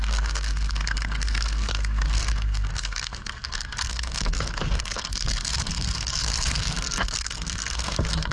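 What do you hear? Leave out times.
A steady low rumble on a small dive boat's open deck in wind and rain, with scattered knocks and clatter of gear.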